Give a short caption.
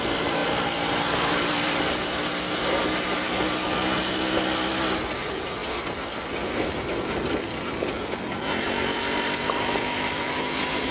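Yamaha RX 100's two-stroke single-cylinder engine running as the motorcycle is ridden.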